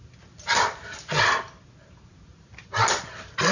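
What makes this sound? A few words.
dog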